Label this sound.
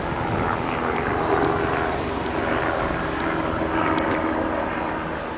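light rail train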